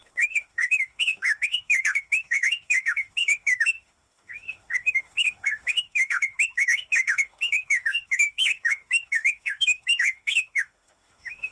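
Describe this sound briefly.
Yellow-vented bulbul (trucukan) singing.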